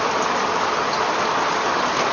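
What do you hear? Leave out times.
Heavy rain falling steadily: a dense, even hiss with a fine patter of individual drops.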